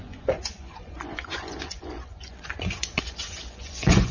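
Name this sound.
dishes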